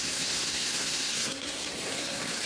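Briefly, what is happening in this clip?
Chicken deep-frying in oil at about 170 °C, a steady sizzling hiss.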